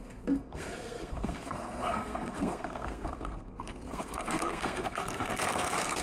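Plastic bags of Lego parts crinkling and rustling against the cardboard as they are slid out of the opened box, growing louder over the last two seconds.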